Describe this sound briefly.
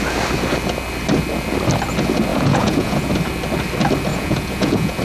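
Scattered light knocks and clicks with rustling, from hands handling the metal rear bumper and grab bar of an Arctic Cat Puma snowmobile.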